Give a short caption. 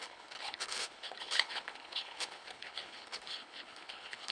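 Sheet of origami paper being folded and creased by hand: faint, irregular crinkling and crackling with scattered sharp clicks as the folds are pressed.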